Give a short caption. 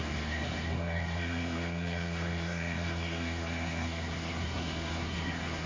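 Kubota BX sub-compact tractor's three-cylinder diesel engine running steadily under load while its front loader pushes snow.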